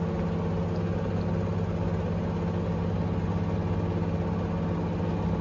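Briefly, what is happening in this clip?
LG 7 kg front-loading washing machine on an interim spin with a slightly unbalanced load: a steady motor and drum hum.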